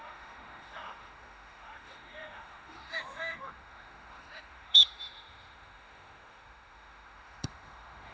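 Players calling out across an open pitch, then a single short blast of a referee's whistle about halfway through, signalling the free kick to be taken, and one sharp thump of the ball being struck about three seconds later.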